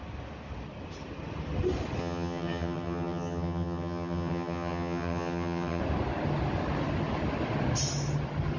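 City transit bus engine running as the bus pulls in and passes close by, getting louder. Short air-brake hisses come about one and a half seconds in and again near the end.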